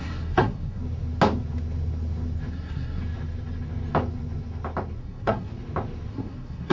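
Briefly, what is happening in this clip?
Ride inside a vehicle: a steady low drone with irregular knocks and rattles.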